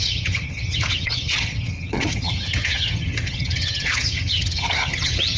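Small birds chirping, with many short high calls and quick sweeps, over a low steady hum.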